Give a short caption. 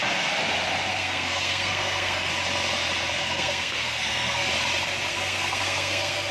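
JCB backhoe loader's diesel engine running under load as the front bucket digs into a pile of stone chips and lifts it.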